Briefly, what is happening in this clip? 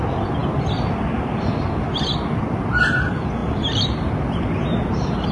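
Dawn chorus of several birds: many short high chirps and calls.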